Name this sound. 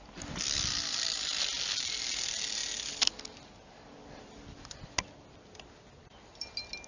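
fishing reel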